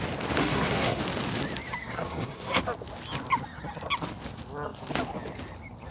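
A crowd of juvenile mute swans and coots giving short, repeated calls while feeding, with sharp clicks of bills pecking grain from a hand. A burst of rustling noise fills the first second.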